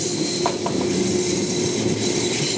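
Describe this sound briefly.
Electric multiple-unit commuter train running on the track, heard from inside the rear car: a steady hum with clickety-clack over the rail joints.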